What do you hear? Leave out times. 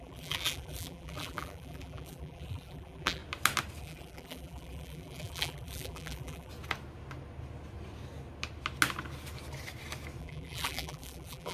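Bone folder rubbing along score lines on cardstock, with the card stock rustling and being handled and folded: scattered short scrapes, rustles and light taps.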